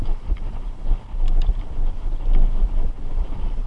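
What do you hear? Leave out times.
Wind buffeting the camera microphone together with the rumble and rattle of a mountain bike riding over a bumpy dirt and grass trail, with a few sharp knocks from the bike over bumps.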